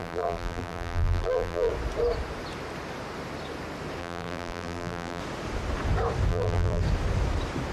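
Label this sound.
dog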